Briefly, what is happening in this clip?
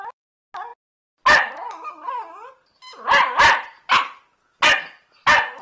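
Jack Russell Terrier puppy play-barking: sharp barks in quick runs of two or three.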